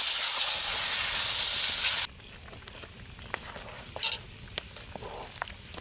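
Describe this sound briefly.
Vegetables sizzling and frying in a camp oven on campfire coals, stirred with a utensil: a loud, steady hiss.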